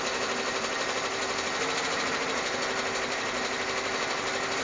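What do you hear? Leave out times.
HSW single-head 12-needle computerized embroidery machine stitching.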